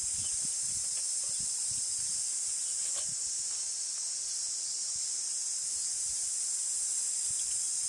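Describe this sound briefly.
Steady high-pitched insect chorus droning without pause, with a few faint knocks and rustles underneath.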